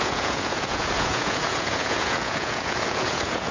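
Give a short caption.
Heavy rain falling steadily, a dense, even hiss with no let-up.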